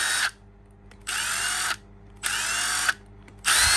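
Milwaukee M18 Fuel 2853 brushless cordless impact driver run without load in short trigger pulls: four bursts of motor whine, the first already running and stopping about half a second in, the other three each rising in pitch as the motor spins up, with brief gaps between.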